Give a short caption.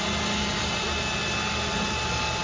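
CNC router spindle running with a steady whine, its bit cutting a shallow slot into a wooden frame board.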